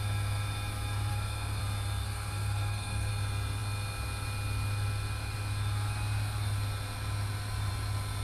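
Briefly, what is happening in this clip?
Celestron NexStar telescope mount slewing on its small geared motors: a steady electric whir.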